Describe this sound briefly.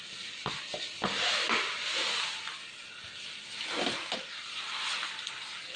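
Wax crayons clicking and tapping as they are handled at the drawing paper.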